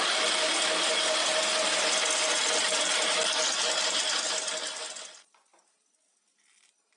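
Metal lathe running with a workpiece spinning in its chuck, a steady mechanical rush with a constant whine, then winding down and stopping about five seconds in as the spindle is shut off.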